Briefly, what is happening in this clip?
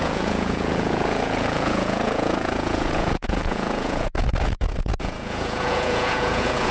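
Airbus Helicopters H135 air ambulance running, rotor and Fenestron tail rotor at flight power, as it lifts off, hovers low and flies away.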